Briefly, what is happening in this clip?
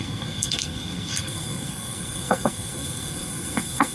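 Kitchen knife slicing on a cutting board: scattered short knocks as the blade meets the board, some in quick pairs and threes, over a faint steady insect trill.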